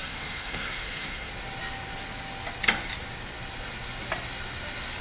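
Small hand tool and parts clicking against the metal housing of a Bridgeport milling-machine power feed as switches are fitted inside it: one sharp click about three seconds in and a softer one over a second later, over a steady faint hiss.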